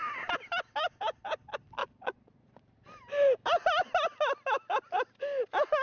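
A person laughing hysterically in rapid, high-pitched bursts, about four or five a second, with a short break about two and a half seconds in before the laughing starts again.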